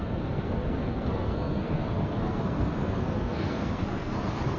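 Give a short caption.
Small waves breaking and washing up the beach, a steady rushing, with wind rumbling on the microphone.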